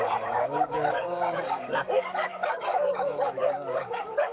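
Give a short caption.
A crowd of shelter dogs barking and yipping over one another without a break, an excited pack greeting people who bring food.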